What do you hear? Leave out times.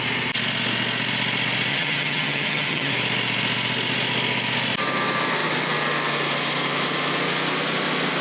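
Frontier OS35 bandsaw mill's warm gasoline engine running smoothly.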